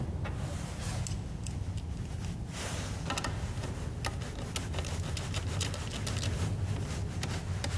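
Scattered light clicks and ticks of a hand nut driver and small nuts being threaded onto the studs of an ice auger engine's air cleaner back plate, with a brief cluster of clicks about three seconds in.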